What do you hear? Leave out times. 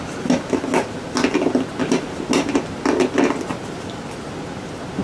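Small objects being handled.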